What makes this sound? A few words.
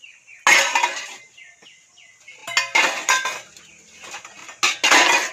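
cookware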